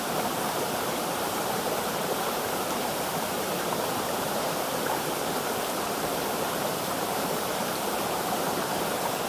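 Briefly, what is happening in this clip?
Steady rush of a waterfall and stream, an even unbroken noise with no changes.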